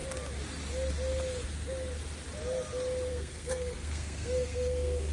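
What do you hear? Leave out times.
Feral pigeons cooing: a continuous run of short, repeated coos at one steady pitch, over a steady low rumble.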